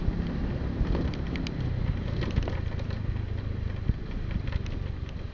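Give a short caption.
Motorcycle engine running steadily at low speed, with scattered short knocks from riding over the uneven paved lane.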